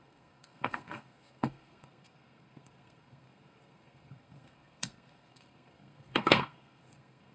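Small side cutters snipping away copper strands of a heavy 2-gauge cable: a few sharp, scattered snips and clicks, the loudest cluster near the end. The strands are being trimmed so the cable fits an undersized terminal lug.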